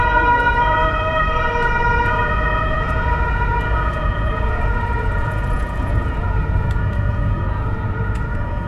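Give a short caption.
Emergency vehicle's two-tone siren alternating between two notes.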